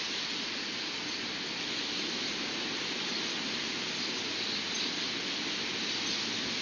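Steady outdoor background hiss, an even wash of noise with faint scattered ticks and a few low thumps near the end.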